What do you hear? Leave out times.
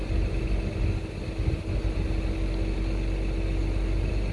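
A large engine running steadily at a constant pitch.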